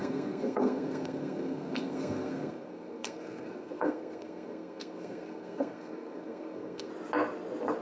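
Wooden rolling pin rolling out poori dough on a stone rolling board: light, irregular knocks and taps every second or so, over a faint steady hum.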